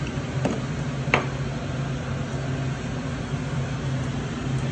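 A steady low mechanical hum with an even hiss, and two light clicks about a second in.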